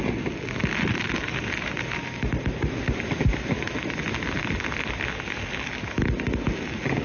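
Fireworks going off: a dense run of crackling pops and booms, with louder bangs about two and a half and three and a half seconds in and again near the end.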